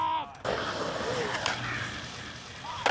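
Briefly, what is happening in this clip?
Skateboard wheels rolling on concrete.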